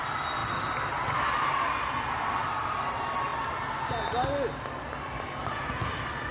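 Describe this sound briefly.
Indoor volleyball hall: voices of players and spectators calling and chattering, with sharp ball contacts and sneaker squeaks on the sport court. Brief high whistle-like tones sound a few times.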